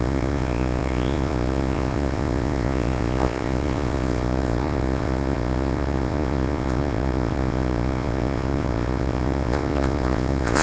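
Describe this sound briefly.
Steady low hum in the room.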